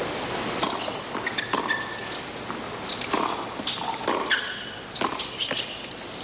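Tennis stadium crowd murmuring between points, with scattered calls from spectators and a few short, sharp knocks.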